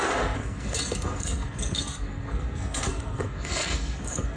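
Metal hand tools being handled and put down: a short rustle at the start, then a few scattered light metallic clinks and knocks.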